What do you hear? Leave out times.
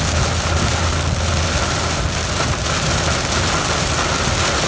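Very heavy rain beating on a truck's roof and windshield, heard from inside the cab, over the steady low drone of the engine and tyres on a wet road.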